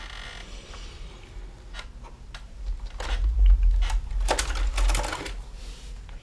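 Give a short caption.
Manual typewriter in use.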